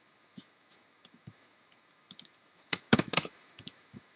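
Computer mouse and keyboard clicks: scattered light clicks, then a quick run of louder keystrokes about three seconds in.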